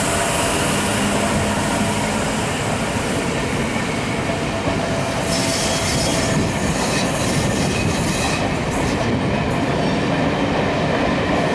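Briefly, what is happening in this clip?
Passenger coaches hauled by a Class 86 electric locomotive rolling steadily past: continuous wheel-on-rail noise with clickety-clack over the rail joints and intermittent squealing tones from the wheels.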